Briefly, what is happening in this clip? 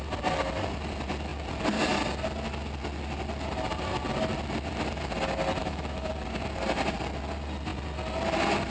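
Live band playing loud: a dense, steady wall of amplified sound over a constant low drone, with scattered drum and cymbal hits.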